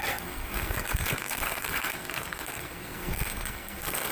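Plastic snack packaging crinkling as it is handled, with a few soft knocks as packs are set down.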